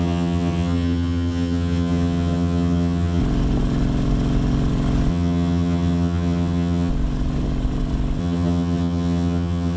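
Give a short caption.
Brough Superior SS100's JAP V-twin engine running under way on the road.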